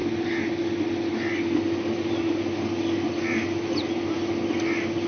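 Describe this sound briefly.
Massey Ferguson 260 tractor's diesel engine running with a steady, even hum.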